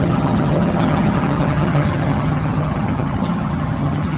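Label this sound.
road traffic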